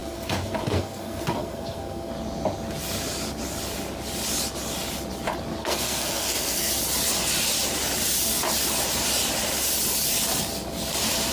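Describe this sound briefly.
An HP laptop being handled on a table: scattered light taps, knocks and rubbing as it is tilted and set down.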